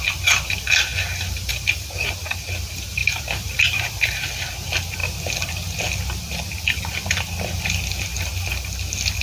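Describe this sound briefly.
Close-miked eating by hand: crisp papad crackling as it is crumbled and bitten, with chewing of rice and potato curry.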